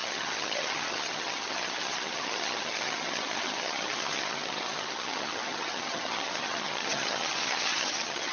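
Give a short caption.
Whitewater rapids rushing and churning in a steady, loud roar of water.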